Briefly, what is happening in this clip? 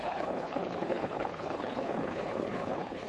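Chevrolet Silverado pickup with a slide-in camper driving slowly over packed snow: tyres rolling and crunching through the snow with the engine running low under it, and wind buffeting the microphone.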